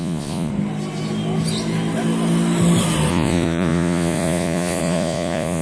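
A car's engine running close by on the street, growing louder toward the middle as it passes.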